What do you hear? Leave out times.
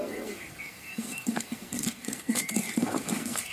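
Golden retriever puppy nosing and pawing at a thin wooden board on concrete: irregular scrapes, taps and clicks, busiest in short flurries.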